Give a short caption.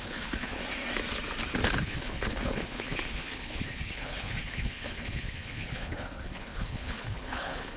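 Trek Fuel EX 7 full-suspension mountain bike ridden over a wet, muddy trail: steady rolling rumble from the tyres with frequent short knocks and rattles over bumps and roots. The rear hub's freehub buzzes loudly when the bike coasts.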